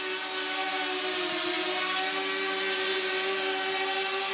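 Keyshare Kimon quadcopter drone hovering, its motors and propellers giving a steady whine of several stacked tones over a rush of air. The tones shift slightly in pitch as the motors correct the drone's position.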